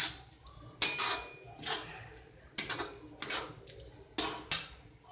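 Flat metal spatula scraping and stirring a thick onion, tomato and potato masala in a metal kadai: about eight sharp scrapes against the pan, irregularly spaced.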